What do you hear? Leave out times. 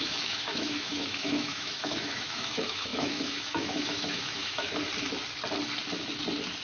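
Chunks of taro (ghati kochu) sizzling as they fry in mustard oil in a nonstick wok, stirred with a wooden spatula that taps and scrapes against the pan.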